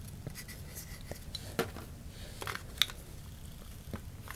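AAA batteries being pressed into the plastic battery compartment of a toy lightsaber hilt: quiet handling and scraping with a few sharp clicks, the two loudest about a second apart near the middle.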